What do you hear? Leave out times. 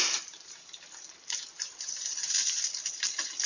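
Tempering frying in hot coconut oil in a small pan.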